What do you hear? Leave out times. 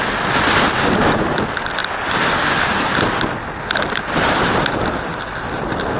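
Wind buffeting the microphone of a camera travelling along a road, over a steady rumble of wheels on the road surface, with scattered knocks from bumps.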